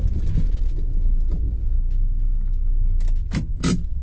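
Off-road SUV driving slowly over a rough dirt track, heard from inside the vehicle as a loud, steady low rumble. Two short knocks come near the end as it eases off.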